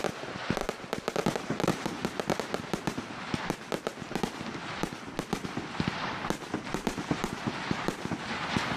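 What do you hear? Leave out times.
A daytime firework barrage: a rapid, dense string of small aerial bangs and cracks.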